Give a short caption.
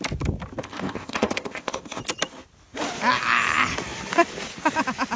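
German shepherd puppy attacking a metal snow shovel.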